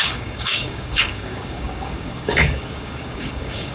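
Eating boiled shrimp by hand: four short, sharp wet smacks and clicks, three in quick succession in the first second and a half and one more a little past halfway, with quiet between.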